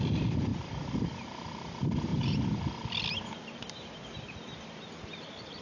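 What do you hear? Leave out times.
Outdoor pond ambience.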